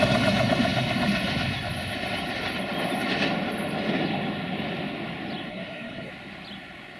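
Two-car diesel multiple unit running away along the track, its engine drone fading steadily as it draws off.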